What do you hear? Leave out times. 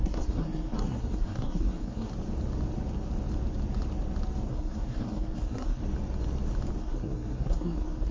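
Steady engine and road rumble heard from inside the cab of a vehicle driving along a highway.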